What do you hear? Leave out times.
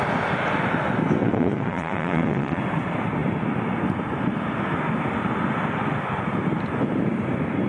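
Airbus A380's four jet engines running at low power on the ground: a steady rumble and hiss.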